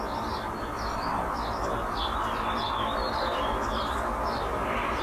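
Small birds chirping faintly in a quick, uneven series of short high chirps, over a low steady room hum.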